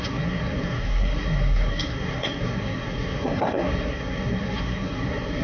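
A plate set down on a table among other dishes: a light clink, then a quick cluster of louder clinks about three and a half seconds in, over a steady low hum.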